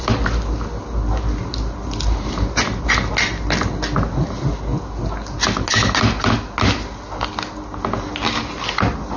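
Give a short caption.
Soft wet cutting and tearing as a boning knife works the bone out of a raw chicken thigh, with scattered light taps of the knife on a plastic cutting board.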